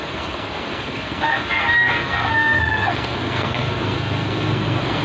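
A rooster crowing once: a single call of about a second and a half, held on one note and dropping at the end.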